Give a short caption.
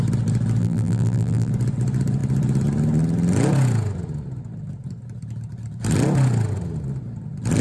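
1982 Honda GL1100 Gold Wing's flat-four engine through slip-on straight pipes, loud and unmuffled.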